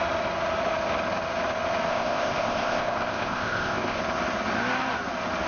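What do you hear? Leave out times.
Small model engine on an RC airboat running steadily.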